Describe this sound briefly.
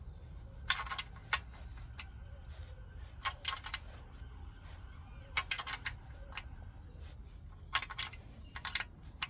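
Sharp, irregular metal clicks and clinks of a wrench on the oil pump's mounting bolts.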